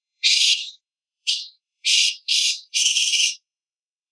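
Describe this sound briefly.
Orange-bellied leafbird singing in a string of short, sharp, high chirps and longer harsh rasping notes, about seven in all.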